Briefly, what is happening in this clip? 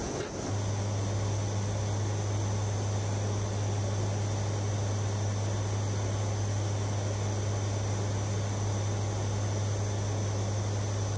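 Propeller aircraft's engines droning steadily in flight, heard inside the cabin, with a strong low hum.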